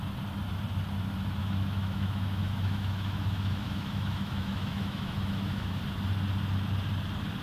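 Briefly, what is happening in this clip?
Claas Lexion 740 combine harvester running while harvesting rye: a steady engine drone with a deep, even hum.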